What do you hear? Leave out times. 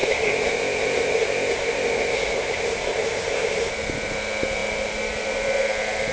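Radio-controlled Winco MD 369 scale helicopter in flight: the steady whine of its motor and rotors.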